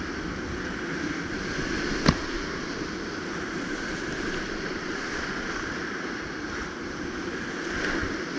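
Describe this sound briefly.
Whitewater rapids at high flow, about 3500–4000 cfs, rushing and breaking around a kayak in a steady roar of water.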